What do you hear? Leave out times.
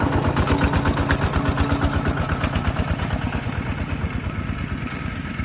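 Kubota ZT155 walking tractor's single-cylinder diesel engine running with a fast, even beat as the tractor drives past.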